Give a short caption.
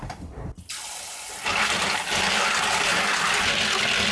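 Kitchen work sounds.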